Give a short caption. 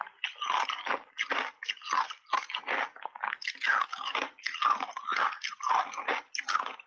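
Mouth crunching and chewing refrozen shaved ice with milk powder, close to the microphone: dense, irregular crunches with a couple of brief lulls.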